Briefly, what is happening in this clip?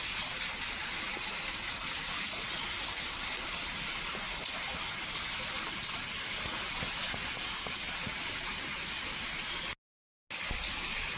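A steady, high-pitched insect chorus buzzing over a soft hiss of forest ambience, with a couple of faint clicks.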